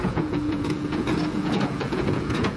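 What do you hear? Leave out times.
Komatsu PC200-8 excavator's diesel engine running steadily, a constant low hum, with scattered clicks and knocks over it.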